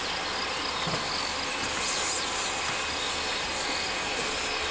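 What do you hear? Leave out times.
Insects chirping in rapid, evenly repeating pulses, over the steady hum of an Airbus A321neo's jet engines at low power as it taxis.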